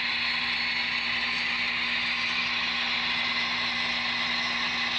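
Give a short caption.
HO-scale model diesel locomotives running on the layout: a steady mechanical hum and whirr that holds without a break.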